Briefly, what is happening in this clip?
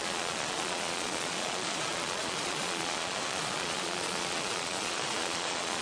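Fast river water churning through a standing wave of whitewater, a loud steady rushing that does not change.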